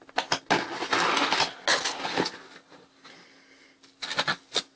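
Cardboard mailer box being opened by hand: a scraping rustle of the flaps and tape for about a second, a sharp snap, then a few light clicks and taps as the foam packing inside is handled near the end.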